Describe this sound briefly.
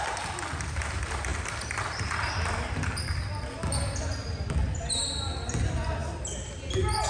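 Basketball bouncing on a hardwood gym floor during play, with short high sneaker squeaks, all echoing in a large gymnasium.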